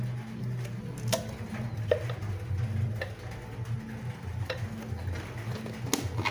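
Hands handling a tin can, a stretched rubber balloon and rubber bands: a scatter of small clicks and taps, about five clearer ones, the loudest about six seconds in, over a faint low hum.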